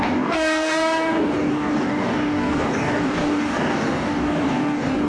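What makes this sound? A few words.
electric locomotive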